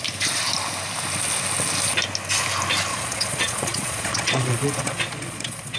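Besan-battered helencha (hinche) leaves deep-frying in hot oil: a steady sizzle with scattered crackles and pops as the pakoras cook.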